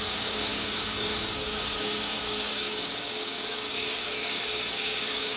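Belt grinder running with steel held against its abrasive belt, a steady hiss over the motor's hum, as the contact faces of the Damascus bars are ground clean for forge welding.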